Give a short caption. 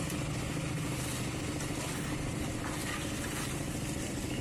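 An engine running at a steady idle, a low even hum.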